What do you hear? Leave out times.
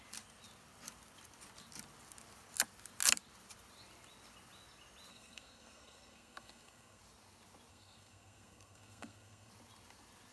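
Honey bees humming steadily in a screened package, with sharp metallic clicks and knocks as a tool works at the package's wooden lid and feeder can.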